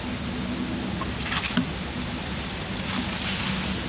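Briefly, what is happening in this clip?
A steady high-pitched insect drone in forest ambience.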